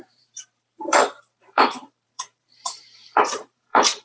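Chef's knife chopping kale on a wooden cutting board: a few sharp chops at uneven intervals, starting about a second in.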